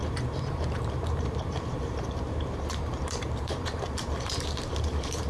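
Steamed tiger prawn shells crackling and snapping as they are broken and peeled by hand: a few faint clicks at first, then quick irregular clicks from about halfway.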